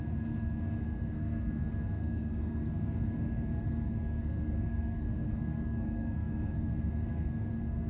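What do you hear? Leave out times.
Airbus A320 turbofan engines and airflow heard inside the cabin during the climb after takeoff: a steady deep drone with a constant high whine riding over it.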